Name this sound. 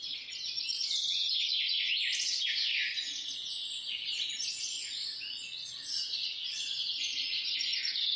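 birds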